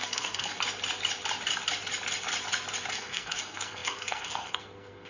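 Eggs being beaten in a bowl: a utensil clicking fast and evenly against the bowl, about seven strokes a second, stopping near the end.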